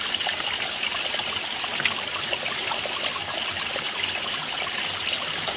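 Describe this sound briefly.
Spring water running from a pipe into a plastic water bottle as it fills, a steady trickle and splash.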